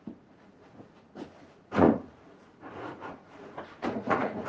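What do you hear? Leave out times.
A person moving about close to the microphone: a series of irregular knocks, bumps and rustles.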